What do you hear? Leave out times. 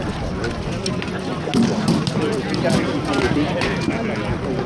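Onlookers talking among themselves.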